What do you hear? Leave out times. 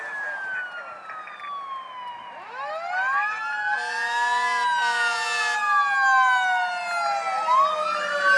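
Fire truck sirens wailing, several siren tones overlapping as they rise and fall in pitch.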